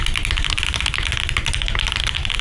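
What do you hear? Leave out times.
Continuous fast typing on a Mode SixtyFive mechanical keyboard with Gateron Oil King linear switches on a POM plate in an isolated top mount, under GMK ABS keycaps.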